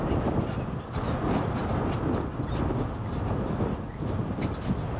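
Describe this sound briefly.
Recovery vehicle driving, a steady loud rumble of engine and road noise with scattered rattles and clicks.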